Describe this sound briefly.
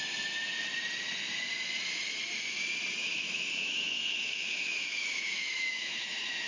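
F-16 fighter's jet engine running on the ramp during startup checks: a loud, steady turbine whine over rushing exhaust noise.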